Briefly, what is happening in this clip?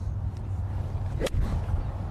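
A golf club striking a ball in a full swing.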